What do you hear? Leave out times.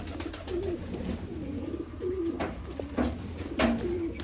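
Pigeons cooing on and off, a continuous low warbling, over a steady low hum. A few sharp slaps or clicks cut through.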